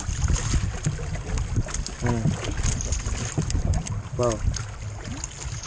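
Wind buffeting the microphone over water against a small boat, a steady low rumble, with many scattered clicks and rustles as a nylon fishing net is handled close by.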